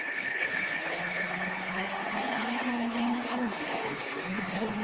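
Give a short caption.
26cc two-stroke gas engine of a radio-controlled model power boat, fitted with a new carburetor, running at high revs as the boat speeds across the water. Its note rises and falls over and over with the throttle and turns, dipping sharply a few times.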